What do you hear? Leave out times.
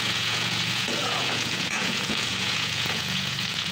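Chopped okra frying in a little hot oil in a kadai.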